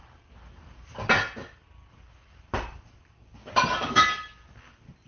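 Glass liquor bottles knocking and clinking as a whiskey bottle is pulled out from among others: a handful of separate knocks, one sharp knock near the middle and a cluster of clinks with a short ring a little later.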